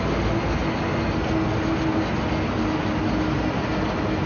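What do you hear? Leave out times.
Steady engine and road noise heard from inside a vehicle's cabin as it drives, with a constant droning hum.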